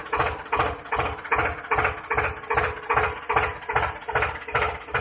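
Tractor engine idling sound, a steady chug of about three beats a second over a constant hum.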